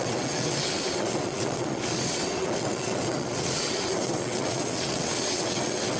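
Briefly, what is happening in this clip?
Electric train running over a riveted steel-girder railway bridge.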